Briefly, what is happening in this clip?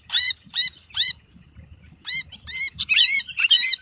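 Sooty-headed bulbul (kutilang) held in the hand giving loud, rapid distress screams.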